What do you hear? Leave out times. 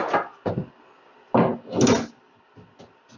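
Irregular knocks, clunks and scrapes from handling a metal microwave wall-mount track and a level against the wall and on the countertop.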